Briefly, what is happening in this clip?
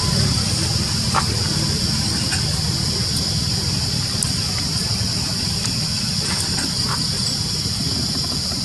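Insects droning steadily at a high, even pitch, over a low steady rumble, with a few faint clicks.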